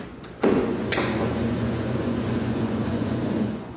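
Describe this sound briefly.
A steady machine hum with several sharp knocks and clatters.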